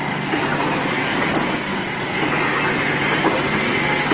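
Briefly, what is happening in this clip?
Automatic welded wire mesh machine running at production speed: a steady, dense mechanical clatter from its welding and mesh-feeding cycle.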